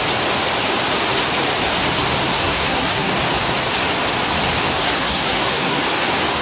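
Rain falling steadily at night, an even hiss with no thunder.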